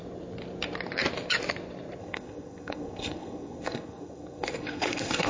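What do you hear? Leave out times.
Padlock packaging being cut open.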